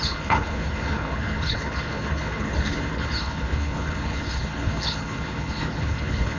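A single sharp knock about half a second in, over a low steady hum, with faint short high chirps every second or two.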